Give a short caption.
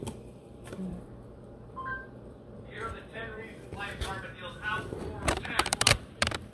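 Sharp knocks and clicks of handling.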